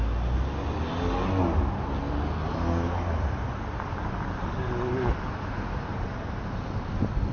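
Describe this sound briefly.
City street traffic.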